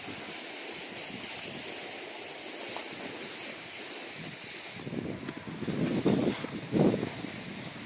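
Steady rushing of wind on the microphone and snow hissing under a rider sliding down a groomed slope, turning into louder gusty rumbling from about halfway through.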